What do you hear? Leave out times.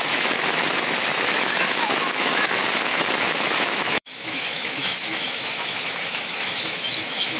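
Steady rain falling, an even hiss that breaks off abruptly for an instant several times.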